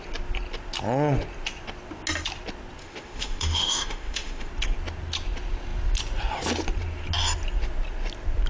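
Chopsticks and a metal spoon clicking and scraping against bowls and plates as a man eats, many short sharp clicks. A brief vocal sound about one and a half seconds in.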